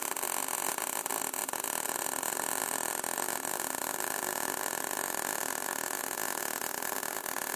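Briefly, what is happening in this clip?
MIG (gas metal arc) welding arc on steel.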